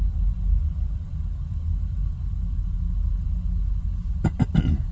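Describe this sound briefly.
Steady low road rumble inside a moving car, with a kitten's short, sharp sneezes.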